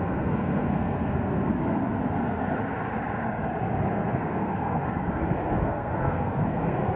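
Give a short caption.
Harrier jump jet's Rolls-Royce Pegasus turbofan, a steady jet roar with a faint whine on top, as the aircraft flies slowly on engine thrust with its gear down.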